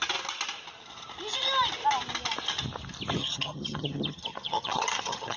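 Footsteps of running shoes on asphalt, irregular short scuffs and taps, with a voice calling out wordlessly in the background.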